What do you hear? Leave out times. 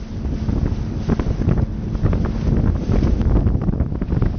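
Strong wind buffeting the microphone on a bass boat running fast over choppy water, with irregular thumps and splashes as the hull hits the waves.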